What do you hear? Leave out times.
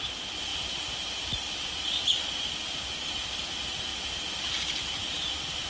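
Outdoor pond ambience: a steady high-pitched hum over a low rumble, with a few short sharp clicks.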